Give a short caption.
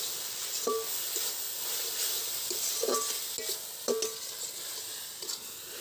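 Chopped taro leaves and spice pastes sizzling in hot oil in a metal wok, stirred with a metal spatula that scrapes and clinks against the pan a few times.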